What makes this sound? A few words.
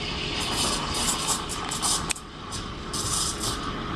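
steam wand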